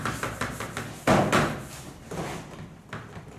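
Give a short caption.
Hands rolling and pressing bread dough for pan de muerto on a floured steel worktable, with irregular rubbing and scattered taps and thumps as dough pieces are set down on metal baking trays.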